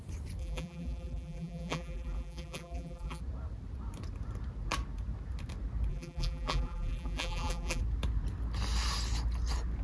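Wooden chopsticks clicking now and then against a metal can while someone eats from it, with quiet chewing. A short rush of breath comes about eight and a half seconds in.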